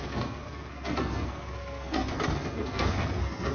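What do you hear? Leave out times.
Diesel engine of a Peterbilt 520 garbage truck with a McNeilus ZR body running steadily and growing louder.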